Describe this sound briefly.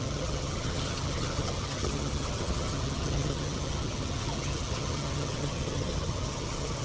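Steady rush of a mountain stream flowing over stones and spilling over a small weir, with low wind buffeting on the microphone.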